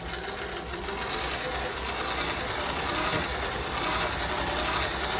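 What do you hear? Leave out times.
Charcoal grill with skewered chicken sizzling, with a few faint crackles.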